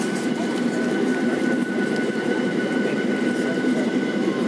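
Cabin noise of a Boeing 737-700 taxiing with its engines running: a steady rumble with a thin, steady whine over it.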